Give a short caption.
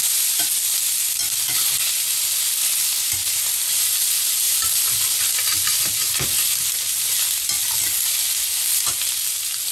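Chicken pieces and diced bell peppers sizzling in a stainless steel skillet, with a steady hiss, while a metal slotted turner stirs them, scraping and clicking irregularly against the pan.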